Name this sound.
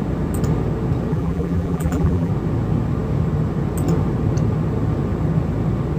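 computer mouse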